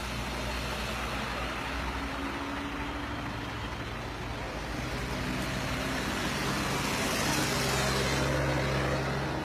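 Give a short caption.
Heavy truck engines running close by in stopped traffic, the low engine note shifting up and down in pitch as vehicles rev and move, with indistinct voices in the background.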